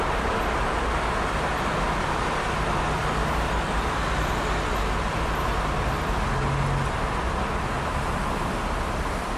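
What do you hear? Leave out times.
Dense road traffic, a continuous wash of passing vehicles and tyre noise.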